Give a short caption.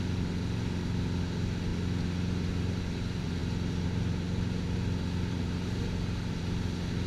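A MasterCraft wake boat's inboard engine running steadily under way, a low even drone, over the rush of the churning wake behind the boat.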